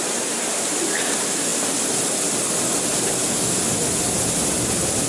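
Steady, even hiss of outdoor background noise, like rushing air or spray, growing slightly louder, with no distinct events.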